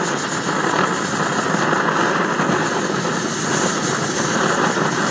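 Svea 123R white-gas backpacking stove's burner running with a steady roar, just lit after priming, while the priming alcohol still burns beneath it.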